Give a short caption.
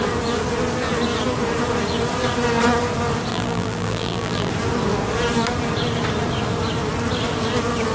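Honeybees buzzing at a hive entrance: a steady hum of many beating wings, with brief louder swells a couple of times.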